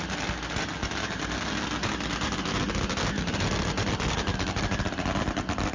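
Drag-racing motorcycle engine running loudly through open exhaust, a dense rapid rattle of firing pulses without a break.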